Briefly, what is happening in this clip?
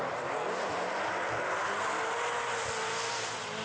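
Volkswagen Golf rally car driven hard on a loose gravel stage.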